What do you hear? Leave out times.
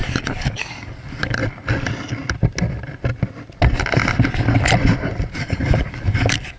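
Handling noise from a small camera in a plush Easter basket: fabric rubbing and brushing over the microphone.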